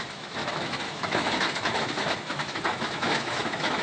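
Hailstorm: countless small hailstones, with rain, pelting the ground and nearby surfaces. It is a dense, steady hiss full of rapid little ticks of impact.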